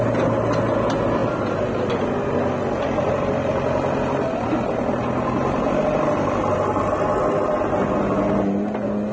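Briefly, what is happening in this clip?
JCB 3DX backhoe loader's four-cylinder diesel engine running under load while the machine drives and works its front loader, the engine note stepping up and down with the throttle, with a few short clanks.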